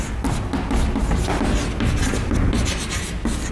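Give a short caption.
Chalk writing on a chalkboard: a string of quick, irregular taps and short scratches as the letters are formed.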